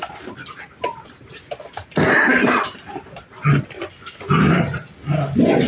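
Animal noises: several short, rough bursts of sound. The loudest comes about two seconds in, and two more follow near the end.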